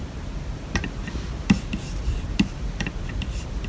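Several faint, sharp clicks at irregular intervals, the strongest about halfway through: a MacBook Pro's Force Touch trackpad being clicked while browsing, over quiet room tone.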